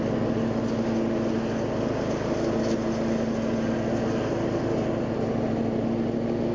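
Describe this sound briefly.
Riding lawn tractor's 15.5 hp Briggs & Stratton engine running at a steady speed while the mower is driven.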